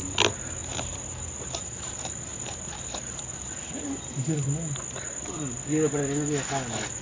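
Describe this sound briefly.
Crickets chirring in one steady, unbroken high trill.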